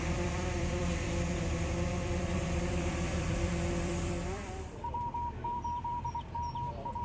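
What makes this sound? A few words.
drone, Morse code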